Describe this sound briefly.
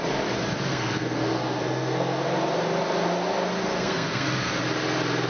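2011 Mustang GT's 5.0 Coyote 32-valve V8, running through a Stainless Works exhaust under load on a dyno, heard from inside the cabin.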